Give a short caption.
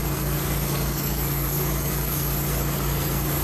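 Engine of a Wood-Mizer LT15 portable band sawmill running steadily, with an even low pulsing throughout.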